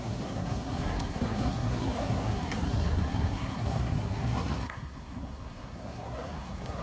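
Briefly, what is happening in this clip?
Steady low outdoor rumble of wind and road traffic, with scattered distant voices talking.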